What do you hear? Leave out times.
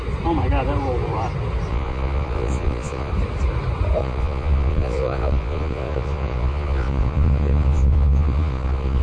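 Steady low wind rumble on the microphone, with faint voices in the background and a few light clicks of a putter striking golf balls.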